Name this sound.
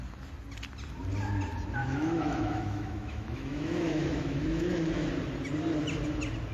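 vehicle engine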